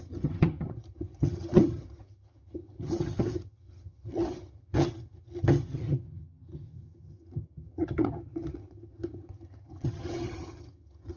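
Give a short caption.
Coins clinking and jingling in irregular bursts as a hand rummages inside a shoe and scoops them out, with rustling as the shoe is handled, and short pauses between bursts.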